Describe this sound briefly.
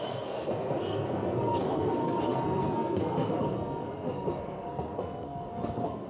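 Japanese level-crossing alarm ringing its slow-tempo "kan-kan" warning tone while a Toden Arakawa Line tram approaches and passes.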